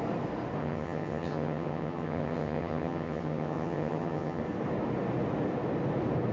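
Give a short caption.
Running noise of an E2 series Shinkansen heard inside the passenger car.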